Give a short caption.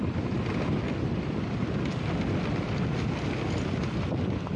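Wind buffeting the microphone of a camera riding on a moving motorcycle: a steady rushing rumble.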